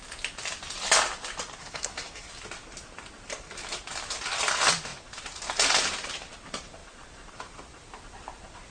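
Rustling and crinkling of paper or plastic wrapping as a small gift notebook is handled and unwrapped, with a few louder bursts among quieter handling clicks.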